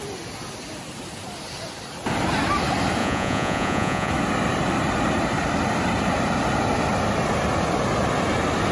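Steady rushing roar of a large waterfall in heavy flow, starting abruptly about two seconds in after quieter outdoor ambience.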